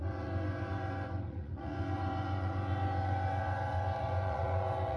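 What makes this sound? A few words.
train horn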